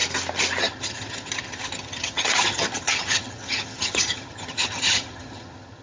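Scissors snipping paper in short, irregular cuts, fussy-cutting around a small traced shape; the snipping stops about five seconds in.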